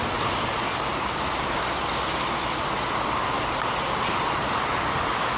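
Many birds calling at once in bare trees, a steady dense chorus, with one short sharp click about three and a half seconds in.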